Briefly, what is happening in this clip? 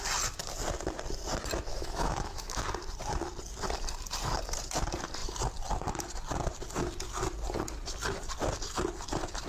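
A person biting and chewing crushed ice, a rapid, continuous run of crisp crunches close to a clip-on microphone.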